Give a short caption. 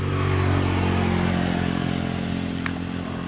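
A motor vehicle engine passing by.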